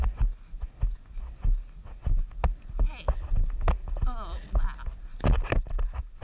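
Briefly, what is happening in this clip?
Horse cantering on arena sand, heard from the saddle.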